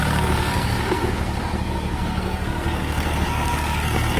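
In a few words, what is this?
tractor engine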